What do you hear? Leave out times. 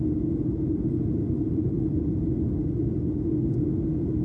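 Steady cabin noise inside a Boeing 737-800 on approach, a constant low rumble from its CFM56-7B engines and the airflow, with a faint steady high tone above it.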